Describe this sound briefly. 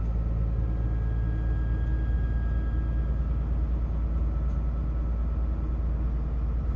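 Dennis Trident double-decker bus's turbocharged diesel engine running under way, heard from the upper deck.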